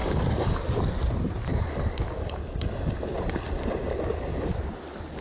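Wind buffeting the microphone in a low rumble, over waves washing against the shore rocks, with a few sharp clicks about one and a half to two and a half seconds in.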